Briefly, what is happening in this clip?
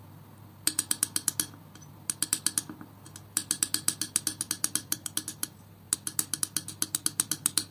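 Palette knife mixing thick acrylic paint.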